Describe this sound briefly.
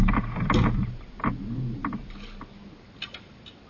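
A sharp knock on the small wooden boat.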